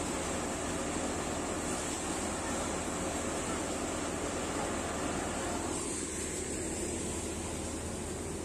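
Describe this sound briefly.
Tractor-driven paddy thresher running steadily while paddy bundles are fed into its drum: a dense, continuous mechanical rush over a steady low hum.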